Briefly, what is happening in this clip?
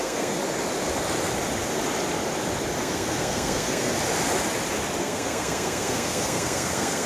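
Sea surf washing against shore rocks, a steady rushing with some wind.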